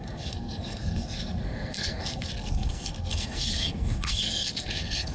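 Camera handling noise: scattered light rustles over a low steady rumble, with one sharp knock about four seconds in as a finger touches the camera lens.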